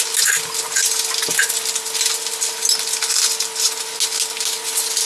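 Scattered clicks and light knocks as a knobby Maxxis DHR II tire is handled and worked by hand onto a 27.5-inch rim with a CushCore foam insert inside. A faint steady hum runs underneath.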